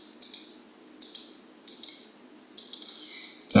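About eight short sharp clicks, mostly in close pairs, each placing a dot with the pen tool of an interactive whiteboard program.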